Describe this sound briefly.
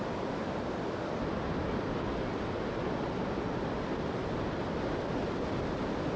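Steady rush of large breaking ocean surf.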